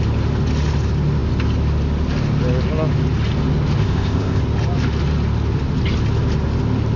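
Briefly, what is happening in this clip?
Fishing boat's engine running steadily with a constant low hum, with faint voices of other people on board.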